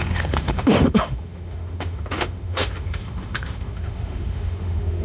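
Sharp clicks and knocks of a hand at the key and ignition switch of a 1995 Daihatsu Feroza and of climbing into the driver's seat, before the engine is cranked; a louder brief sound about half a second in, over a steady low hum.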